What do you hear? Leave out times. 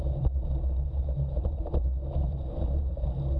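Steady low rumble of a mountain bike's knobby tyre rolling slowly over a rough dirt road, with frequent small knocks and rattles through the bike-mounted camera.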